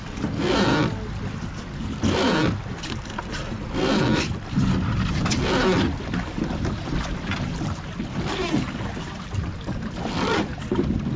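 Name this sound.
rowing oar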